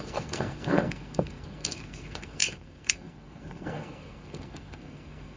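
Clip-top glass jar with a wire clasp being unclipped and its glass lid swung open: a run of small clinks and clicks of glass and metal, with two sharp clicks about two and a half and three seconds in.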